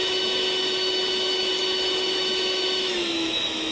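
Makita DVC260 36V brushless cordless backpack vacuum running steadily on its highest-suction normal mode with an even motor whine. About three seconds in, it switches down to its low-suction quiet mode and the pitch of the whine drops slightly.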